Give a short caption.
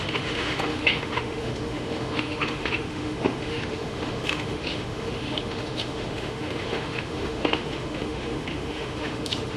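Close-up chewing of fried chicken wings dipped in cheese sauce: wet mouth sounds with many small crackles and clicks, over a faint steady hum.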